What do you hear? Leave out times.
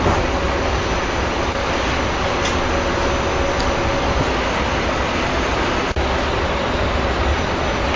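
Steady machine-shop background noise: a low rumble and hum of running machinery, with a faint high tone that comes and goes and a few light clicks.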